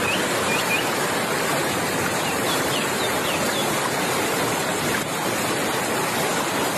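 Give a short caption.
Loud, steady rush of a rain-swollen, muddy river running fast over rocks and boulders in rapids.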